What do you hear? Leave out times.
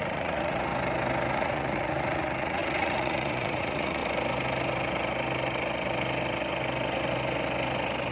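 Excavator-mounted vibratory pile hammer shaking a steel sheet pile down into the ground: a loud, steady vibrating rattle with a low hum, over the excavator's engine.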